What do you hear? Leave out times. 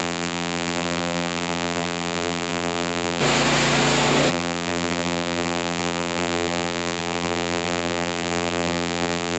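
Bilt Hard 3500 PSI gas pressure washer's 224cc engine running steadily, with the hiss of its high-pressure water spray washing down the milking parlor.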